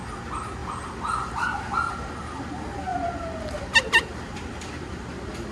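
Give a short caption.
Grooming shears snipping repeatedly at a Scottish Terrier's head coat, heard as fine ticks over a steady background hum.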